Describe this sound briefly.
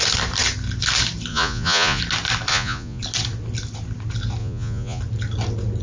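Crunching and chewing of crisp chips.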